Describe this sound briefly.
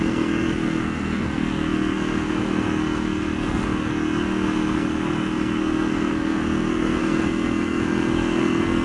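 Ducati 848 EVO's L-twin engine running steadily at cruising speed, heard from the rider's seat, with a rough rushing noise underneath.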